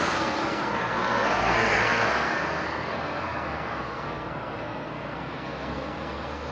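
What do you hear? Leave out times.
Road traffic going round a roundabout over a steady hiss.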